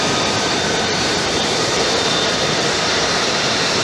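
F-35 Lightning II fighter's F135 turbofan engine running as the jet taxis: a steady jet rush with faint thin whining tones over it.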